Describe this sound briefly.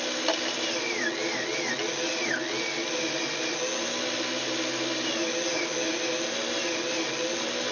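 Electric drill clamped in a vise, spinning a brass wire brush wheel as a rusty chain and hook are pressed against it to scrub off the rust; the motor runs steadily, its pitch dipping and wavering under the load.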